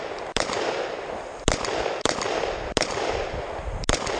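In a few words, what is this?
pistol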